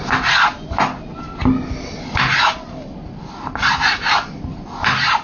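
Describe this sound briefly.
A knife slicing a lemon into wedges on a wooden cutting board.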